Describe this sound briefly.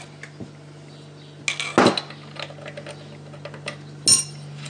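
Wrench and metal parts being worked on a chainsaw's clutch side.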